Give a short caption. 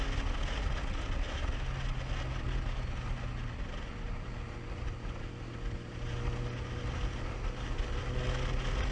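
Suzuki Raider 150 motorcycle engine running at a steady cruise, its pitch drifting slowly up and down, under heavy wind buffeting on the microphone.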